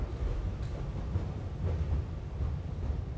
Montreal: Gare Centrale (train departure) - Gare Centrale (train departure)
equipment used: AT825 to Marantz PMD671
Train leaving recording from platform